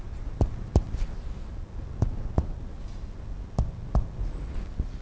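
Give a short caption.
Finger-on-finger percussion of the chest over the back: a series of short, dull taps, often two or three in quick succession, as the tapping moves from spot to spot. A steady low hum runs underneath.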